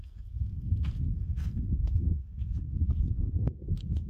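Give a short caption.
Wind buffeting the microphone in gusts, with scattered crunches and clicks of footsteps on loose gravel.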